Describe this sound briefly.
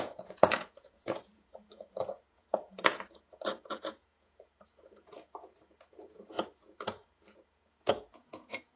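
A metal pick scraping and breaking away crusty white-and-green deposits encrusted on an old rusty pepper grinder: irregular crunches, crackles and scrapes.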